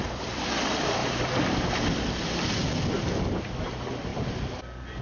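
Wind buffeting the microphone and waves splashing against a fishing boat's hull in a choppy sea, a steady rushing noise that drops quieter about four and a half seconds in.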